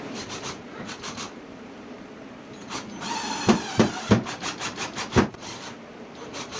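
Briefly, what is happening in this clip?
Hand sawing.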